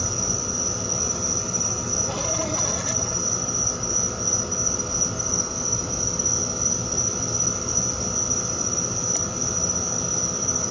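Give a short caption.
Crickets chirring at night in one continuous high-pitched trill, with a fainter steady drone lower down.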